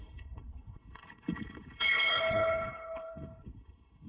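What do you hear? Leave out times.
Dishes and utensils being handled on a table: scattered light knocks and clicks.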